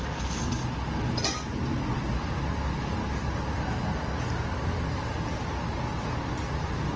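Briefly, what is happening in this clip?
Steady road traffic rumble from the street beside the stall.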